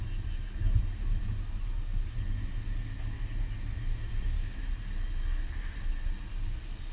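A 2001 Subaru Forester driving over wet sand, heard as a steady, deep, muffled rumble of engine and tyres through a camera mounted on the outside of the driver's window.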